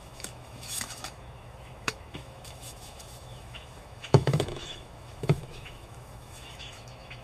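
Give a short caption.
Scattered faint clicks, knocks and rustles of small items being handled and set down on a plastic cooler lid: a water bottle, a cup and a coffee packet.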